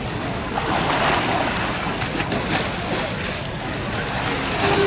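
Steady rushing outdoor background noise with no single clear source, a little louder about a second in and again near the end.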